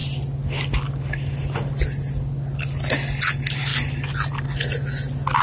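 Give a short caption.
Hot chips being crunched and chewed close to the microphone.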